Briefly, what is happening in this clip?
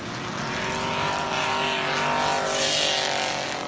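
Stock-car engines running at speed around an oval track, their pitch rising and falling as the cars pass by.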